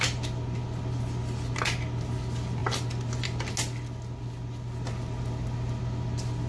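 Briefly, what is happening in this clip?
Tarot cards being dealt and laid down on a wooden table.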